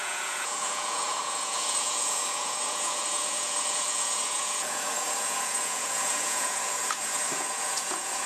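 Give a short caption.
Steady turbine whine and rushing noise from a CH-53E Super Stallion heavy-lift helicopter running on the ground.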